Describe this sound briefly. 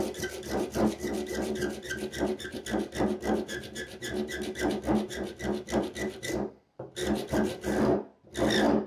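Hand file rasping across the edge of a razor-scale blank held in a bench vise.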